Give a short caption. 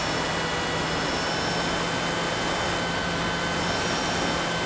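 Onboard audio of an FPV model plane in flight: the motor and propeller running with a steady high whine over a rush of wind noise.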